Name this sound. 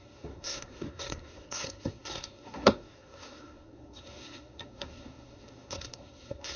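ratchet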